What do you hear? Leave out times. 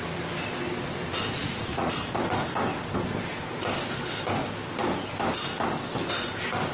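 Meat cleavers chopping mutton on wooden log chopping blocks: many quick, irregular strikes, overlapping from more than one block.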